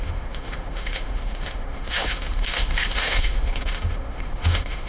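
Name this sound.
booster pack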